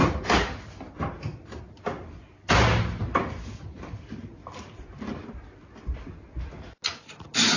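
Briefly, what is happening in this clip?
A GE JES2051SNSS countertop microwave in a stainless steel built-in trim kit being handled and pushed into a wall cabinet opening.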